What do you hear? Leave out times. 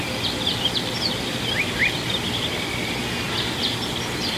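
Many small birds chirping in quick, overlapping high calls, over a faint steady low hum.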